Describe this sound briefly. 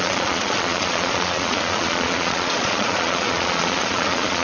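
Steady rain falling on a rice field: an even wash of drops that holds the same strength throughout.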